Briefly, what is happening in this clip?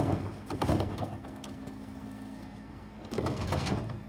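Scania P320 refuse truck's engine running at the kerb while its rear bin lifts tip wheelie bins into the Dennis split body: a steady mechanical hum, with repeated plastic clatters and metal knocks as bins are lifted, shaken and dropped back.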